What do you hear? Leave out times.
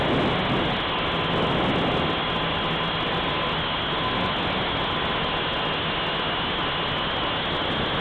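Blade 180 QX quadcopter's motors and propellers, picked up by its own onboard camera.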